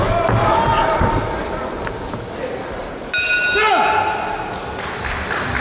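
Several padded punch impacts in a boxing bout, echoing in a large hall, with voices in the background. About three seconds in, a bell rings sharply and fades away, signalling the end of the round.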